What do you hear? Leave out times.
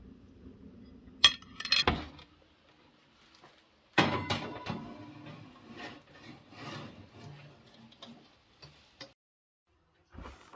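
Kitchenware handled on a table: bowls, spoons and dishes knocked and set down in a series of separate clinks and knocks.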